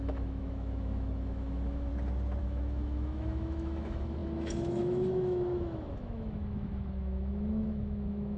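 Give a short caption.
Land Rover Discovery 2 driving off-road at low speed, its engine and drivetrain a steady drone over a deep rumble.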